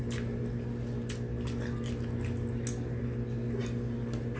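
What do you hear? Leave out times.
Close-up eating sounds: chewing and sucking soft, saucy pork and rice off the fingers, with many short wet clicks and lip smacks, over a steady low hum.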